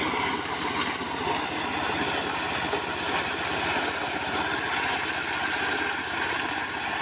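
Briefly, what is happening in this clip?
Small engine-driven portable corn sheller running steadily as it shells dry corn cobs, a fast, even engine beat under a continuous mechanical rattle.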